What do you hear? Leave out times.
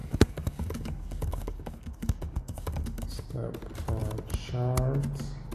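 Typing on a computer keyboard: quick, irregular keystroke clicks as code is entered.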